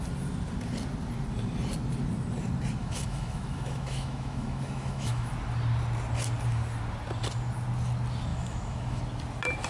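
A thick carbon-steel knife blade (Ka-Bar Becker BK2) shaving thin curls off a stick of split wood to make a feather stick: soft scraping strokes with faint ticks, over a steady low hum.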